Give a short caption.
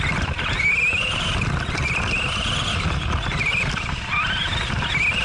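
Arrma Granite 4X4 RC truck's electric motor whining as the throttle is punched and released over and over, each burst a high whine rising in pitch, over a steady low rumble. Heard from a camera mounted on the truck itself.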